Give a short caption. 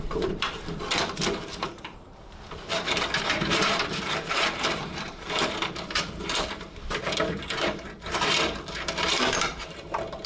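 An old car wiring loom being pulled and worked loose by hand from a Morris Minor's engine bay: wires rustling and scraping, with many small clicks and knocks against the metal bodywork.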